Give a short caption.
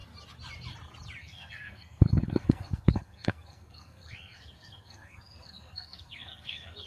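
Many small birds chirping continuously in the background, with three short bursts of crinkling newspaper as a wrapped parcel is handled.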